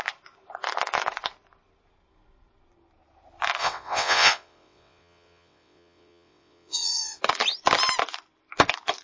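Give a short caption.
A car tyre crushing things on asphalt.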